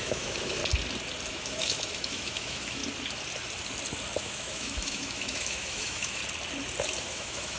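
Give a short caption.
Kitchen tap running steadily into a sink, with a few sharp knocks and clatters of things handled in the sink.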